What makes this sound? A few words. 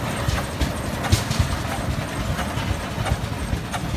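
tractor engine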